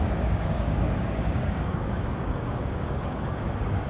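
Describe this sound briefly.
City street noise of road traffic and trams.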